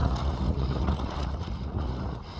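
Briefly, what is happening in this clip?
Mountain bike descending a dirt and gravel trail at speed: tyres rumbling over the ground and a steady clatter of chain and bike parts, with wind on the microphone.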